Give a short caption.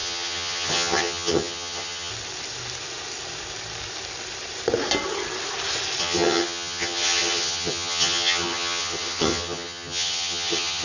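Chopped tomatoes sizzling as they fry in oil in a metal pot, with a spoon stirring and scraping through them.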